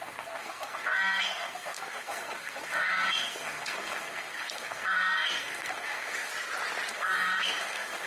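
A farm bird calling five times, evenly about two seconds apart, each call short.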